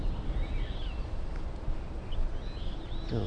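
Wind buffeting the microphone in a constant low rumble, with small birds chirping briefly several times. A person's voice comes in near the end.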